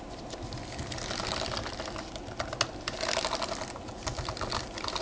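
Keys of a 2017 13-inch MacBook Pro's butterfly keyboard being pressed rapidly, giving faint, quick clicks. This is a test of the liquid-exposed keyboard: no key sticks or crunches, though the keys don't sound perfect.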